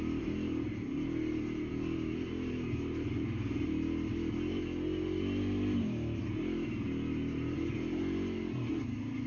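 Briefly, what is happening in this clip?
Welsh Pit Bike's single-cylinder four-stroke engine running at steady throttle as the bike is ridden along a trail.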